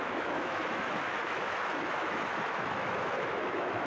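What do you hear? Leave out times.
Steady rushing of wind through forest trees, loud and unbroken, with a few short, faint high calls that rise above it now and then.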